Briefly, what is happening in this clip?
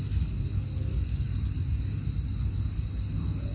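Night chorus of singing insects such as crickets.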